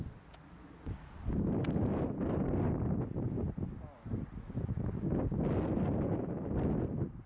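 Wind buffeting the microphone in gusts, with a single sharp click of a golf iron striking the ball a little over one and a half seconds in.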